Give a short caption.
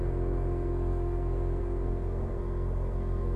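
Suzuki Gladius 400 V-twin engine heard from the saddle while riding, with wind noise on the microphone.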